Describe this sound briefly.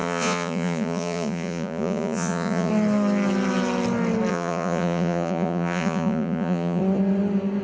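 Several touring race car engines passing one after another at speed, the pitch of each falling as it goes by.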